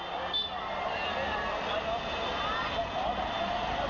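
Street crowd noise: many voices talking and calling out at once over the steady rumble of motorbike and car traffic.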